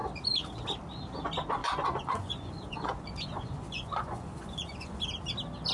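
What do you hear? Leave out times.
Game hen clucking while her chicks peep with many short high chirps throughout.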